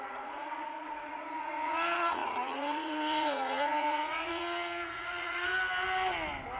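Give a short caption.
Rally car engine revved hard, its pitch climbing and dropping again and again through throttle bursts and gear changes as the car is driven round a tight course.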